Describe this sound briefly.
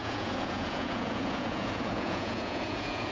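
Jet airliner engines during takeoff and climb-out: a loud, steady roar with a faint whine sliding in pitch.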